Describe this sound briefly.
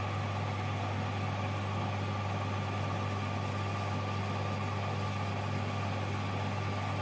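Metal lathe running steadily, a low motor hum with a steady higher whine, while an end mill held in the tailstock drill chuck bores into the centre of an aluminium piston blank.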